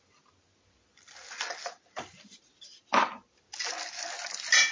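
Clear plastic packaging crinkling and rustling as it is handled, in irregular bursts starting about a second in, with a sharp crackle about three seconds in and the loudest crinkle near the end.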